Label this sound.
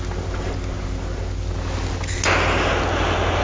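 firecracker fuse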